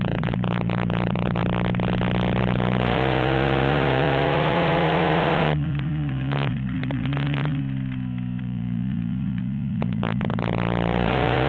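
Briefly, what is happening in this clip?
450cc single-cylinder four-stroke race motorcycle engine at race pace, with wind rushing over the onboard microphone.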